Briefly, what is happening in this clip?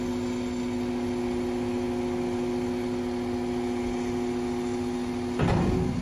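Diesel engine idling steadily.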